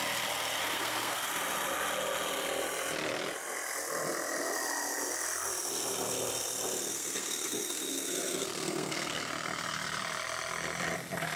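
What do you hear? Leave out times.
Parkside PSSSA 20 Li B2 cordless jigsaw with a wood blade running and cutting through 15 mm plywood, a steady saw buzz with the blade rasping through the wood.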